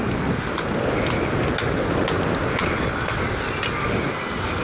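Cyclocross bike ridden over a bumpy grass course, heard from a camera mounted on the bike: a steady rumble of tyres and wind on the microphone. Through the middle come sharp rattling clicks, about two a second.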